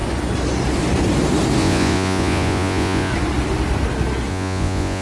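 Red Sea surf: waves washing in and breaking on the beach, a steady rushing wash that swells a little about a second in.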